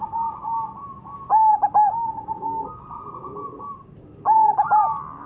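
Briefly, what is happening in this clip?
Zebra dove (perkutut) cooing.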